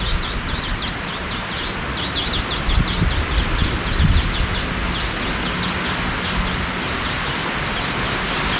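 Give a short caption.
Outdoor ambience with a rapid, high-pitched chirring trill that comes and goes for most of the time, and a few low thumps of footsteps on the ground.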